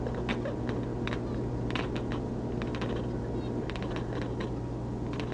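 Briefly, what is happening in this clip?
Scattered light clicks and taps, irregular and in loose clusters, over a steady low hum.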